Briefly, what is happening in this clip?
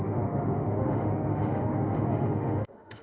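Steady road and engine noise inside a vehicle driving at highway speed.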